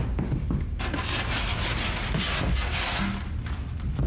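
Cardboard shipping-box packaging being handled, with a scraping, tearing rustle from about a second in that lasts about two seconds, loudest near its end.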